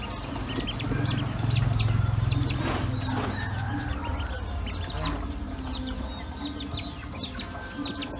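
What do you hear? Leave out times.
A brood of Pekin and black ducklings peeping constantly in many short, high chirps as they swim in a basin of water.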